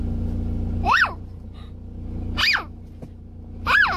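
A young boy's short, high-pitched squeals, three of them about a second and a half apart, each rising then falling in pitch. A low car-cabin hum runs underneath.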